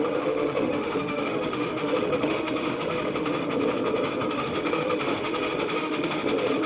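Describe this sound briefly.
Coal-fired live-steam miniature locomotive and its riding car running along a garden railway track, heard from on board as a steady, loud running noise of the loco working and its wheels on the rails.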